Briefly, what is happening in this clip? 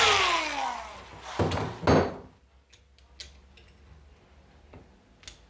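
Cordless drill-driver backing out the solenoid mounting screws on a Prestolite starter motor.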